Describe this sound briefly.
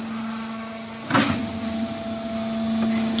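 Automatic concrete hollow block machine with hydraulic pressing running through its moulding cycle: a steady hydraulic pump hum with scattered clunks.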